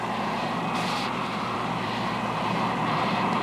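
Steady aircraft engine noise that grows gradually louder, with a short hiss about half a second in.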